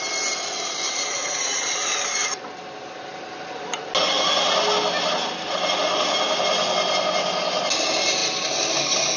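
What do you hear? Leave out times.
Band saw cutting a thick wooden board along a curved line: a steady rasping hiss of the blade running through the wood.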